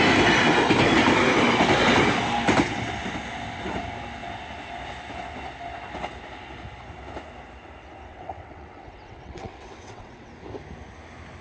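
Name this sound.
train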